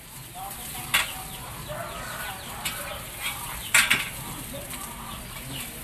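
Chickens clucking and chirping in the background, with a few sharp clicks, the loudest a double click about four seconds in.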